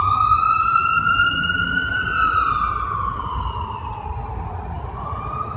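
A siren wailing, its pitch rising slowly for about two seconds, falling for about three, then rising again near the end.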